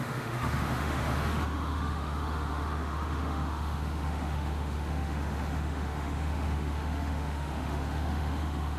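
Hot rod roadster's exposed engine running at a slow roll, a deep, steady low rumble; just before it, a yellow muscle car's engine is heard briefly.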